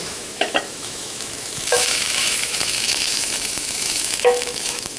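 Stir-fried bracken fern sizzling in a hot frying pan just taken off the heat, while chopsticks scrape it out onto a plate. A handful of sharp clinks of the chopsticks against the pan, some ringing briefly, over the steady sizzle.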